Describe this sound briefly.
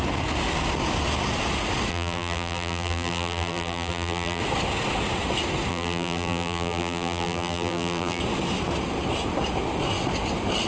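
Freight train of container flat wagons rolling past close by: a steady rumble of steel wheels on rail.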